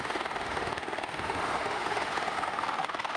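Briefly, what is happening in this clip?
Eurocopter AS350 B3 helicopter hovering low, its single turboshaft engine and main rotor running steadily, with a thin high turbine whine above the rotor noise.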